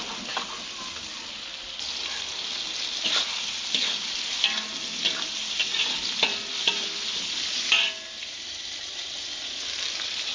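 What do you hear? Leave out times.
Onion and tomato masala sizzling in hot oil in a wok, stirred with a spatula that scrapes and clicks against the pan.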